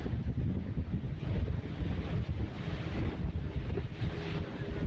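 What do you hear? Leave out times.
Outboard-powered longboat under way on a river: the motors run steadily under rushing water, with heavy wind buffeting on the microphone.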